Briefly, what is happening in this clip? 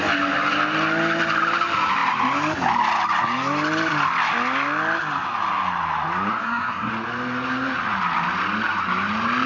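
BMW 3 Series Compact drift car sliding through a run.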